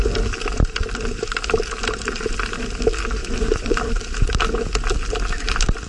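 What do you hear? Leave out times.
Underwater sound heard through a camera housing: muffled water movement and gurgling, with many scattered small clicks and crackles.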